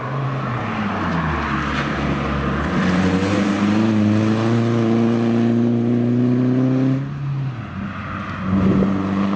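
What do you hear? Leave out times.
Peugeot 206 rally car engine accelerating hard up a stage, its pitch climbing in long sweeps with a break at each upshift.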